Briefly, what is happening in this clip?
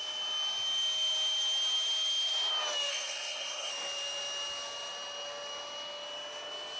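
Electric ducted fan of a foam RC jet (Detrum 70mm EDF) whining at high throttle in flight.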